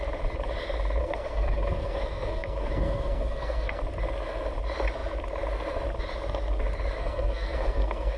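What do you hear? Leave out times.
Mountain bike climbing a gravel dirt track, recorded on a GoPro.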